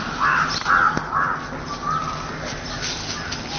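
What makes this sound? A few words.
bird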